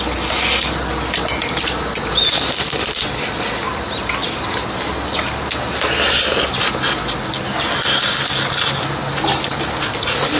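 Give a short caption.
People eating seafood from a hotpot: slurping and chewing, with many scattered small clicks from shells and metal bowls.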